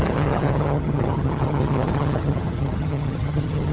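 Wind rushing over the microphone of a camera on an electric unicycle moving at speed, a loud, steady low rumble.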